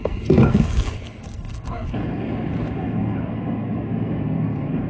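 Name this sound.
bird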